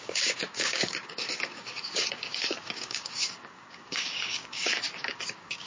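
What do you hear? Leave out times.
A folded sheet of paper being handled and refolded: crisp rustling and crinkling with irregular sharp crackles.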